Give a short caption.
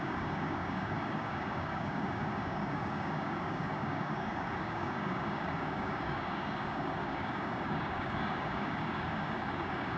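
Two MAPP gas torches blowing into a small crucible furnace, a continuous rushing hiss of the flames.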